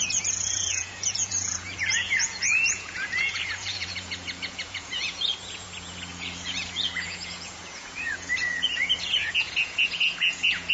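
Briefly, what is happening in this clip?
Songbirds chirping and singing busily, with quick trills and rising and falling notes, over a low steady hum.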